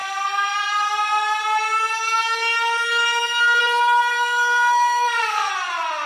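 Siren wail used as the Siren Head creature's call: one long howl that climbs slowly in pitch, holds high, then starts to slide down about five seconds in.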